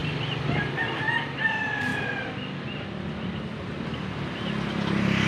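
A bird gives one long, slightly falling call about a half to two and a half seconds in, with a few short chirps around it, over the steady low hum of street traffic that swells near the end as a vehicle comes closer.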